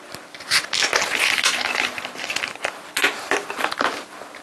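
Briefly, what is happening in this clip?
A cardboard box being handled and opened by hand: irregular rustling, scraping and small clicks of its flaps and packing.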